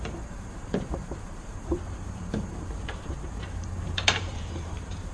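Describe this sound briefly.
Light plastic clicks and knocks from a car door mirror assembly being handled and its wiring connector fitted at the door.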